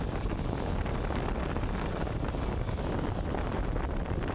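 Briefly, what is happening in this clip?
Wind buffeting the microphone over the steady rumble of a sport-fishing boat under way and the rush of its churning wake, with no break or change.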